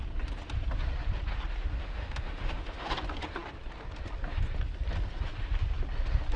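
A mountain bike ridden fast over a rough, rocky dirt singletrack: wind buffets the action camera's microphone with a heavy rumble, and the bike's tyres and frame give scattered clicks and rattles. A brief louder rasp comes a little past two and a half seconds in.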